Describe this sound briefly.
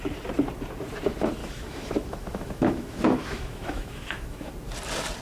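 Shoes being handled while being tried on: rustling, scraping and scattered knocks as shoes come off and go on.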